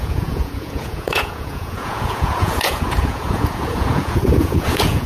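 Sharp crack of a baseball bat hitting a pitched ball about five seconds in, with two fainter knocks earlier, over low wind rumble on the microphone.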